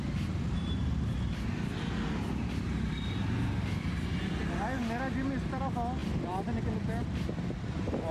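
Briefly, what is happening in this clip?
Motorcycle riding through city traffic: a steady rumble of engine and road noise.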